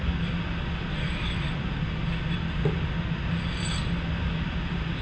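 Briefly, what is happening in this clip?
LM8UU linear ball bearing in an aluminium housing slid back and forth by hand along a freshly oiled 8 mm steel rail, its balls rolling in several strokes.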